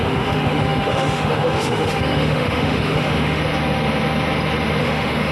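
Tractor engine running steadily under load, a constant low drone, as it pulls a strip-till implement working a band of soil.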